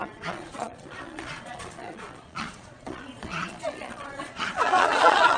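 A dog whining and yelping excitedly, mixed with people's voices; the sound grows louder and busier about four and a half seconds in.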